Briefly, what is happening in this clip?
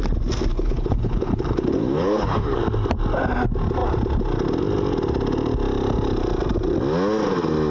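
Dirt bike engine revving up and down under the throttle as it is ridden over rough trail.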